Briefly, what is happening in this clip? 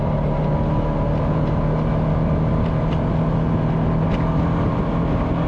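Honda FourTrax Foreman ATV's single-cylinder four-stroke engine running steadily under way on a dirt road.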